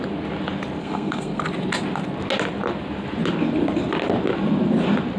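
Dry clay pot pieces being bitten and chewed close to the microphone: a run of sharp cracks and crunches, the loudest about four seconds in, over a faint low hum.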